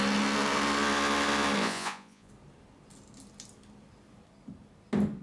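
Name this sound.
hammer drill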